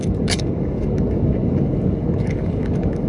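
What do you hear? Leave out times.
Small tool scraping and picking at a turtle's shell, giving scattered light clicks and scrapes over a steady low rumble.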